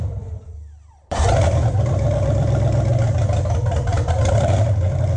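Rebuilt Chevy 305 small-block V8 being test-run. The engine dies away over the first second, then runs again suddenly a little over a second in and keeps running steadily.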